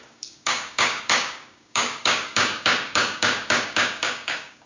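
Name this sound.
mallet and gouge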